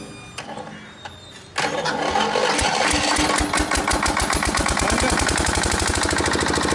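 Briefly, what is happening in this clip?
Diesel engine of a 10 kVA generator set started on its electric starter.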